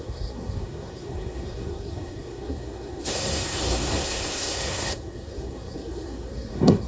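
Aerosol can of starting fluid sprayed in one steady hiss of about two seconds, a dose to get a long-idle Briggs & Stratton V-twin engine to fire, then a short second burst near the end.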